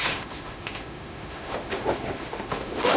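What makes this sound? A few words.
pouch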